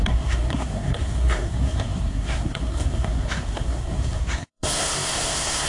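A few faint, irregular clicks and ticks over a low hum. After a short dropout about four and a half seconds in, a steady hiss of static takes over.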